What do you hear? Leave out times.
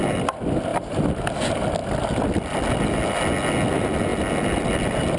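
Mountain bike rolling down a dirt and black-sand track: a loud, steady rumble of tyres and wind on a chest-mounted camera's microphone, with a few sharp knocks.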